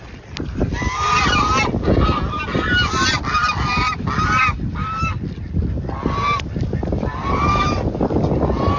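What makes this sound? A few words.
goose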